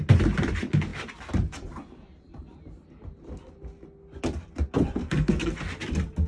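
Two bursts of knocks and thumps on a wooden floor, the second as a dog jumps down a wooden step and scrambles across the paper-covered floor.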